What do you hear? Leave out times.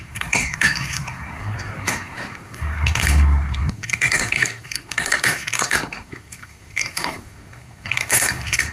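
A cat chewing, in irregular runs of crisp crunching clicks separated by short pauses.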